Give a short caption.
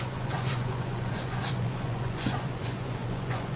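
Paintbrush stroking paint along the edges of a bare laser-cut wooden craft box.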